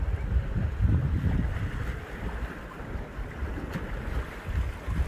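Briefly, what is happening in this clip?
Sea surf washing against a rocky shoreline, with gusty wind rumbling on the microphone.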